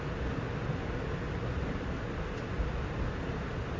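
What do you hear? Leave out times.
Steady running noise heard inside an Amtrak Amfleet I passenger coach as the train rolls into the station: a continuous rumble of wheels and running gear on the rails, with a faint steady hum.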